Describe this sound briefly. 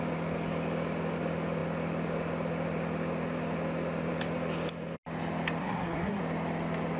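Steady electric hum with an even rushing noise, unchanging apart from two brief dropouts.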